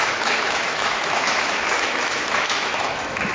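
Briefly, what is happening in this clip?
Spectators clapping for a gymnast's rings routine.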